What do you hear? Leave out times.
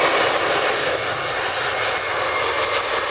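Boeing 757-200 freighter's twin jet engines at takeoff power.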